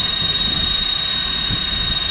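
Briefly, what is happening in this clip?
Arrma Limitless RC speed-run car whining like a jet.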